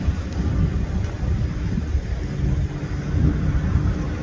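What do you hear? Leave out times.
Steady low rumble of urban outdoor background noise with a faint steady hum, broken by a few light clicks and taps.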